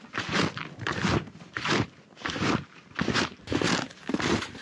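Steps crunching in cold snow, about two a second in an even walking rhythm.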